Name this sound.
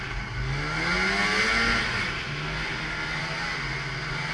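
snowmobile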